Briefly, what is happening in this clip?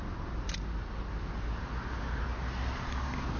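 Street traffic: motor vehicles running and passing over a steady low rumble.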